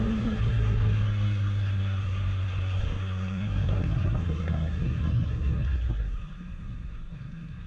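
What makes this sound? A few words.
motorcycle engine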